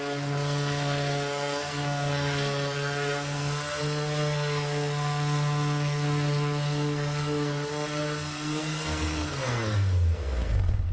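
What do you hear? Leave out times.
Cordless random orbit sander running steadily on plywood with an even motor hum.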